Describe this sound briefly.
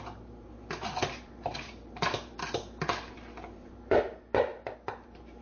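Scattered clicks, knocks and light scrapes of a plastic container and a mixing bowl being handled as chopped onion and celery are emptied out.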